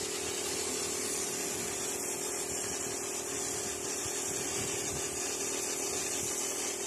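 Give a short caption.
A motor running steadily, a constant hum with a strong high hiss over it.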